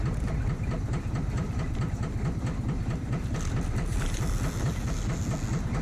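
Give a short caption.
A fishing boat's engine running steadily.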